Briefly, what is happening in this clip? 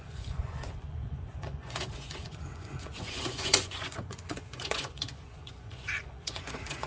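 Irregular clicks and rattles of hands handling wires and corrugated plastic cable loom.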